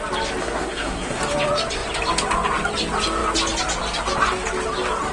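A flock of caged laying hens clucking.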